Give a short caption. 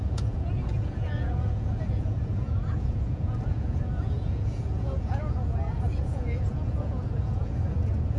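Steady low rumble of a moving vehicle heard from inside the cabin, with faint voices talking in the background.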